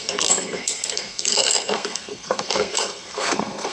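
Socket wrench tightening the centre nut of an Electrolux LTE 12 washing machine's plastic drive pulley: irregular metallic clicks and clinks, with two short runs of faster clicking.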